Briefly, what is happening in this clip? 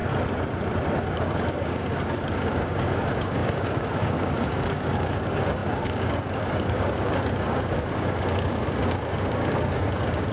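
Several antique farm tractor engines running at low speed as the tractors drive slowly past in a line, a John Deere diesel nearest. The sound is a steady, heavy drone with no change in pace.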